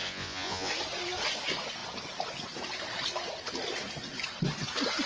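Shallow muddy water splashing and sloshing as a crowd of catfish wriggle and thrash and a child's hands grab at them. There are irregular small splashes, with one sharper splash near the end.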